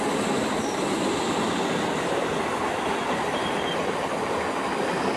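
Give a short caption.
Indian Railways electric multiple unit (EMU) local train approaching and running past close by.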